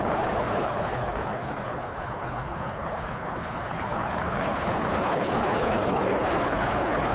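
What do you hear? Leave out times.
Motorway traffic going past, lorries and cars.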